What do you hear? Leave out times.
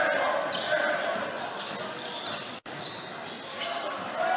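Crowd in a gymnasium cheering and shouting during a basketball game, the ball bouncing on the court, everything echoing in the large hall.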